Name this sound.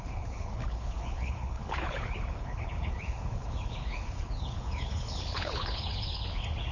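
paddle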